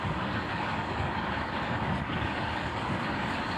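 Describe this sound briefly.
Indian Railways freight train of tank wagons, hauled by electric locomotives, passing close by: a loud, steady rumble of steel wheels on rail with a rhythmic clickety-clack over the rail joints.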